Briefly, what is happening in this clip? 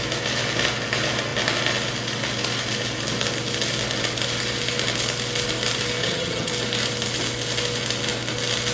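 Stick (arc) welding on a steel beam and post. After a few sharp clicks.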